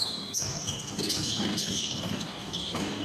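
Basketball game sounds: many short, high-pitched sneaker squeaks on the court floor, overlapping one another, with a basketball being dribbled.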